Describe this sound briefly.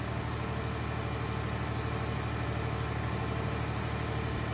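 Scrap car baler's hydraulic power unit running steadily under load while the press works a car body.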